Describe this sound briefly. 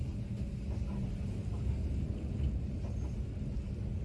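Steady low rumble of a moving passenger train heard from inside the coach: wheels running on the rails at about 43 km/h on a steep uphill grade.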